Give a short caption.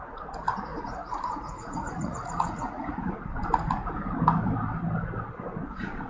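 Scattered computer mouse clicks over low room hum.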